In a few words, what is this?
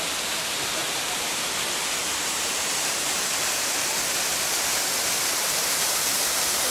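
waterfall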